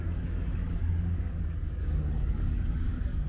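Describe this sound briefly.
City street traffic at an intersection.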